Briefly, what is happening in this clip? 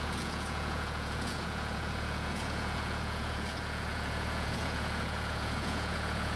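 Tractor engine running steadily under load as it pulls a Case 230 small square baler baling hay.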